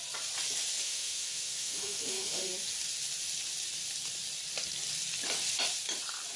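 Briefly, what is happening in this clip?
Minced beef, red onion, garlic and chili sizzling in oil in a stainless steel frying pan, with a metal spoon scraping and clicking against the pan as it is stirred.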